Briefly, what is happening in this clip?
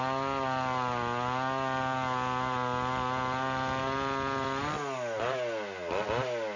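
Craftsman two-stroke chainsaw with a homemade dual-port muffler of square steel tubing, running at high revs while cutting through a log.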